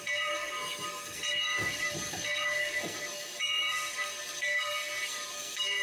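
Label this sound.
steam locomotive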